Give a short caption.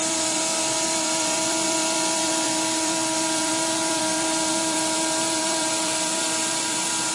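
Gravograph IS900 engraving machine running, its spindle cutter engraving lettering into a sign plate as the head traverses. A steady high whine with several held tones.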